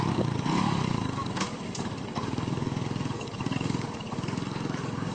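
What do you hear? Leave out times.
People's voices talking in the background.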